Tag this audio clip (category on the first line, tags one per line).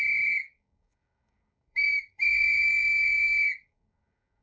Sound effects > Objects / House appliances
toy
football
american-football
pea
Blue-Snowball
plastic
Blue-brand
blow
soccer
association-football
whistle
sports
parade
police